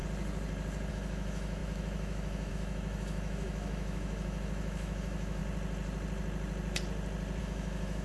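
An engine idling steadily, a low even hum with a fast, regular pulse.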